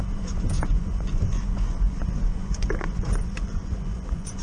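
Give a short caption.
UAZ-452 van heard from inside the cab while driving off-road: a steady low engine drone with the engine working hard, with frequent short rattles and knocks from the body and loose items in the cab.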